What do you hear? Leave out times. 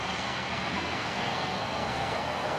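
Jet airliner's engines running, a steady, even noise with a low hum underneath that doesn't build or fade.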